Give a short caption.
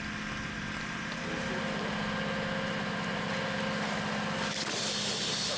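A vehicle engine running steadily.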